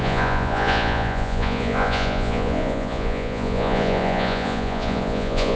Houli Station, 台中市后里區 - To the station platform
To the station platform direction, Footsteps, underground tunnel
22 January 2017, 11:13